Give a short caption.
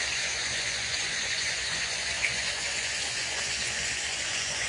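Small woodland stream running over a low rock ledge into a pool: a steady, even rush and splash of flowing water.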